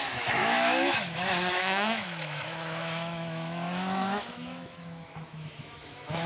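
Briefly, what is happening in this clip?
Rally car engine revving hard, its pitch rising and falling with gear changes and throttle through the corners.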